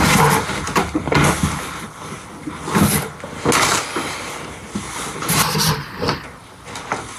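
Clothing being handled: five or so short rustles and swishes of fabric, the sharpest and loudest about three and a half seconds in.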